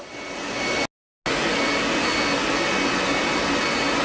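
Steady airy whoosh of a laser hair-removal machine's cooling air blower running, with a few faint steady tones in it. It cuts out for a moment about a second in, then resumes unchanged.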